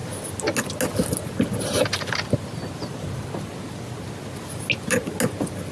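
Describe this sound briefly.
Light taps and clicks of a small paintbrush against a water pot as it is rinsed, in three short clusters, with a brief soft swish of water.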